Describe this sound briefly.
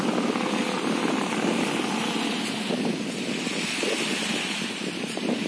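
A motor engine running.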